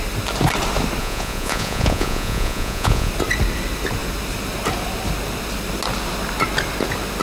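Badminton rally: rackets striking the shuttlecock give sharp cracks about every one to three seconds, the loudest about half a second in. Faint shoe squeaks on the court floor come in between.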